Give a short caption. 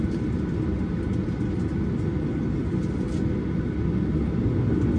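Cabin noise of a Boeing 737-800 taxiing, heard by a window seat over the wing: the CFM56 turbofan engines run with a steady low rumble and a few thin whining tones.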